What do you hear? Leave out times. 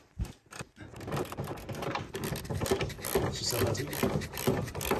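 Hand ratchet with a 16 mm socket clicking rapidly as a nut that has just broken loose is run off.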